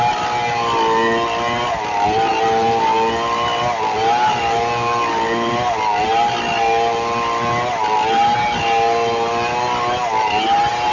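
Stihl 070 two-stroke chainsaw at full throttle ripping lengthwise through a squared red meranti log. Its engine pitch sags and recovers every second or two as the chain loads up in the cut.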